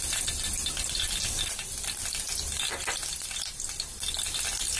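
Ghee heating in a stainless-steel bowl, sizzling with a steady run of small crackles and pops.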